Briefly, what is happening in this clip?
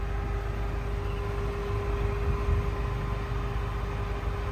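A car engine idling with a steady low rumble and a faint hum.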